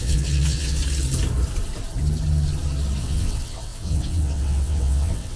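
Water running from a brushed-nickel pull-down kitchen faucet into a stainless steel sink, turned on at the start. The hiss is strongest in the first second and a half. Under it a low hum cuts in and out about every two seconds.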